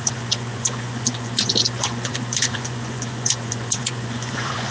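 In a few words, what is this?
Rubik's cube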